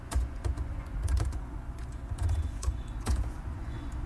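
Computer keyboard typing: an uneven run of about a dozen keystrokes, starting about a third of a second in.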